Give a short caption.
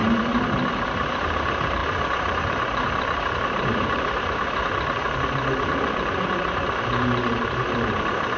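Steady truck engine sound from RC model fire trucks running, with the noise of a busy hall and its crowd beneath.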